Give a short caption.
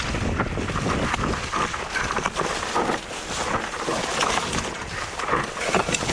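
Wind buffeting the microphone and the rumble and clatter of an Ibis Mojo HD4 full-suspension mountain bike rolling fast over a rough dirt singletrack, with many short rattles as it hits bumps.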